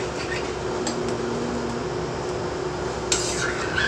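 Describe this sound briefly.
A metal spoon stirring chicken and potatoes in sauce in a stainless steel pot: soft scraping and rubbing.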